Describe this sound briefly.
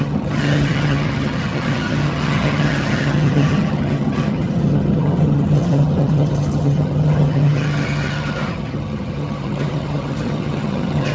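Electric commuter train running through a tunnel, heard from inside the carriage.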